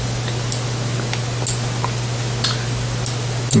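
A few faint, scattered computer mouse clicks over a low, steady electrical hum, as finger bones are selected and rotated in motion-capture software.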